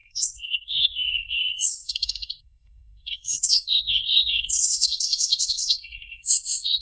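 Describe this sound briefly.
Tledekan gunung singing in its flute-like 'nyuling' style.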